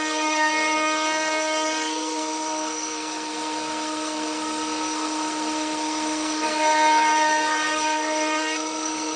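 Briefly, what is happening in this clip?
Table-mounted wood router running at a steady high whine, with rougher cutting noise in stretches as a red cedar board is fed across the bit.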